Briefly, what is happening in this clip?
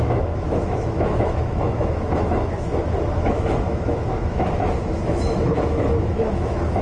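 Ex-Tokyu 7000 series electric train running steadily along the track, heard from inside the driver's cab: a continuous low rumble of wheels and running gear, with scattered clicks as the wheels cross rail joints.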